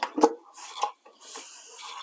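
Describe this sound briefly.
An awl prying at a metal epoxy can and lid, popping off the little shipping tabs: a run of irregular metallic clicks, scrapes and clinks.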